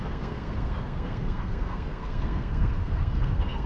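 Birds calling outdoors: many short, scattered calls, some of them honking, over a constant low rumble.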